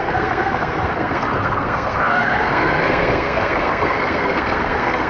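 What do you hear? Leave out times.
Radio-controlled monster truck's motor and drivetrain whining from the onboard camera's position, the pitch rising and falling as the throttle is worked, over a steady rush of tyres on gravel.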